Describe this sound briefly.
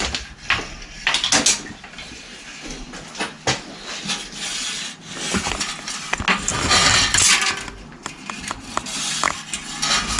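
Irregular metallic clicks, taps and rattles of hands working at a bicycle's rear wheel and frame, threading the shift cable of a Torpedo three-speed hub around its guide pulley.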